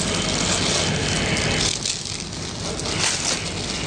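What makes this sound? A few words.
plastic bag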